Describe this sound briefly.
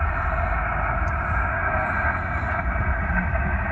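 Amateur HF radio receiver audio from the transceiver's speaker: a station's reply on single-sideband, a faint, hard-to-make-out voice in steady narrow-band static.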